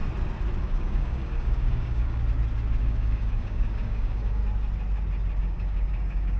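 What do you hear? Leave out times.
Ford F350 diesel pickup engine running under way, heard from inside the cab as a steady low rumble mixed with road noise.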